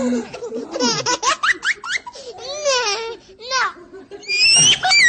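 Laughter in quick runs of short, high-pitched bursts, loudest about four and a half seconds in.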